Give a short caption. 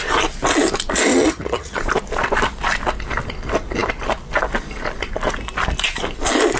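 Close-miked chewing and wet mouth noises of a person eating braised octopus tentacles, with dense clicking throughout. Several louder slurps come as tentacles are sucked into the mouth.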